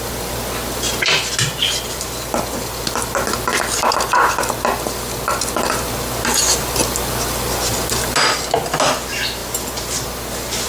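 Wooden spoon scraping paste out of a bowl and knocking against the bowl and an aluminium pressure cooker: a run of irregular clicks and taps.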